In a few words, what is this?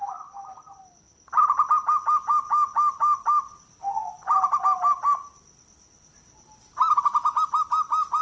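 zebra dove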